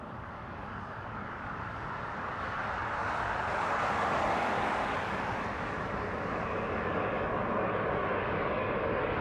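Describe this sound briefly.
Engines of a wide-body jet airliner passing close by.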